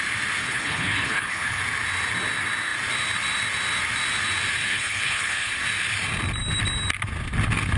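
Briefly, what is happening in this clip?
Airflow rushing over a wingsuit flyer's camera microphone in freefall: a loud, steady rush of wind.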